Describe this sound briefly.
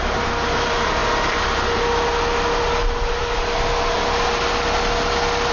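Turbocharged 4G63 inline-four of a Mitsubishi Lancer Evolution III idling steadily.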